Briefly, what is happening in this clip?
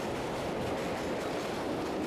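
Vintage R33 subway cars pulling out along elevated track, steel wheels clattering over rail joints as the train picks up speed.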